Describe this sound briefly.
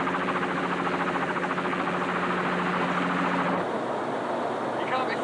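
Helicopter in flight.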